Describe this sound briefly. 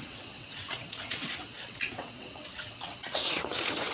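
Eating by hand, close up: chewing and crunching raw vegetables such as water spinach with rice, with scattered lip smacks and clicks.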